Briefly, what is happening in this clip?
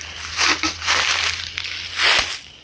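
Footsteps crunching through dry leaves, twigs and brush at a steady walking pace.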